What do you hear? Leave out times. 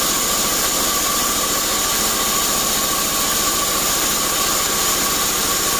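Large vertical band sawmill running steadily, its blade sawing lengthwise through an old acacia log on the carriage, with a steady high hum over the cutting noise.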